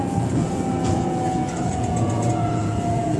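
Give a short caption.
E129 series electric train running, with a steady rail and wheel rumble and occasional clicks.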